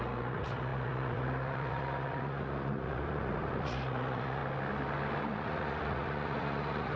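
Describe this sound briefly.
Compact four-wheel-drive tractor's engine running under load as the tractor churns, bogged in deep paddy-field mud.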